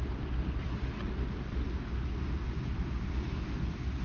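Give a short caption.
Sea waves washing on a rocky shore, with wind buffeting the microphone.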